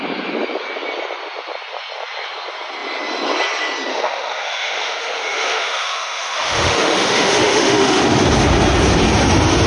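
Airbus A321 jet airliner on final approach, its engine noise growing steadily louder as it closes in. A faint whine sounds early on. About six and a half seconds in, a deep rumble joins, and the noise is loudest near the end as the jet comes low overhead.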